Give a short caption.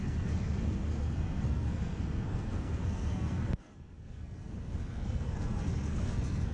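Wind buffeting the microphone as a steady low rumble.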